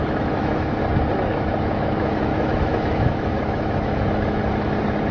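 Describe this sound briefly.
Fire apparatus engine running steadily at idle: a constant drone with a few steady low tones under a broad noise.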